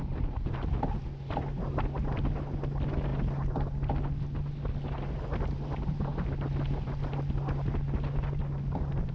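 Wind buffeting the microphone over the rush and splash of water along a sailing yacht's hull and wake, with a steady low hum underneath.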